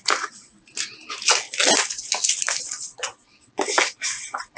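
Plastic shrink-wrap being torn open and peeled off a card deck box: irregular crinkling crackles and scratches, the loudest about two seconds in.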